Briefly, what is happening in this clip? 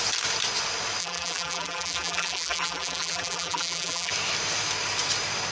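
Cardstock flaps and pages of a handmade paper scrapbook folio rustling and rubbing as they are opened and handled, in uneven bursts with small taps and clicks.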